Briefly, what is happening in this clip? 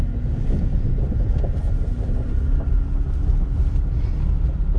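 Wind buffeting the microphone inside a slowly moving Toyota truck, over a steady low rumble of engine and tyres on a gravel road, with a faint hum and a few small clicks.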